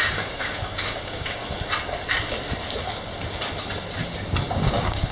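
Dog's claws clicking on a tiled floor: a few scattered light taps.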